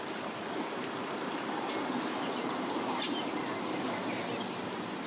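Mercury 50 outboard pushing a small boat away at low speed: a steady churning wash of motor and propeller water, with no clear engine note standing out.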